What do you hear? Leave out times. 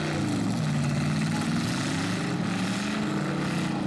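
Several demolition-derby V8 engines revving up and down over and over as the cars reverse and charge. Now and then a hard crash of car bodies smashing into each other cuts through.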